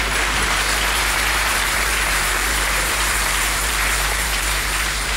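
Congregation applauding: a steady round of many hands clapping that slowly dies down toward the end.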